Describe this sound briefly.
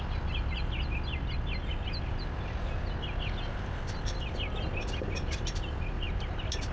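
Birds chirping and singing in many short calls over a steady low rumble.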